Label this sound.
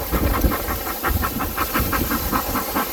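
bee smoker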